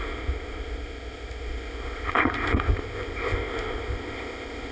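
Skier or snowboarder sliding through deep powder snow: a soft, steady swish of snow under the rider, with two sharp thumps a little after halfway.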